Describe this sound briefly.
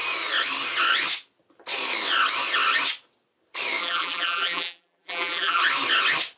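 Parkside Performance 12V brushless cordless drill driver boring one hole after another, on a freshly charged 4 Ah battery.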